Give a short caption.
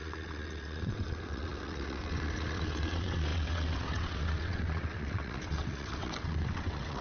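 Toyota Fortuner SUV and Skoda Octavia 1.9 TDI sedan driving slowly on a rough road, their diesel engines running at low speed.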